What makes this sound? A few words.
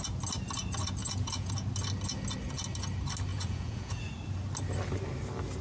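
ratchet wrench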